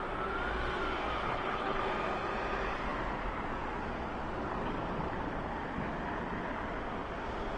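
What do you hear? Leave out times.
Steady city street traffic noise, a continuous rumble of passing vehicles.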